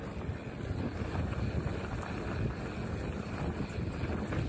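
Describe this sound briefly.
Wind buffeting an action camera's microphone while a mountain bike descends a dirt and gravel trail, with steady tyre noise and constant small rattles from the bike over the bumps.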